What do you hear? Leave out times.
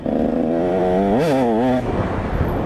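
Dirt bike engine under way, revving up in rising pitch and dropping back again and again as the throttle is opened and shifts or lifts come.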